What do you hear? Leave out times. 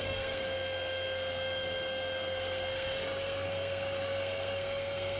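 Radio-controlled model airplane's motor and propeller whining at a steady, high pitch, very loud as heard from a camera mounted on the plane, with a rush of wind. The pitch dips and rises slightly a few times as the throttle changes.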